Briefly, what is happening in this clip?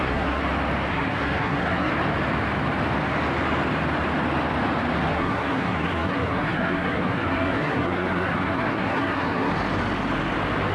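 Steady engine and road noise of a moving vehicle, heard from inside it.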